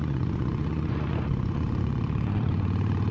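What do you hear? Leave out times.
Harley-Davidson Sportster Iron 883's air-cooled 883 cc V-twin engine running steadily at cruising speed, heard from the rider's seat.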